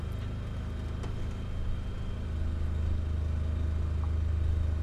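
A motor vehicle's engine running steadily with a low, even hum.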